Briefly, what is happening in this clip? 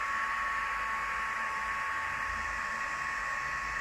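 Craft heat gun switched on with a click, its fan motor spinning up into a steady whine with rushing air as it blows hot air to dry the paint on a textured glass bottle.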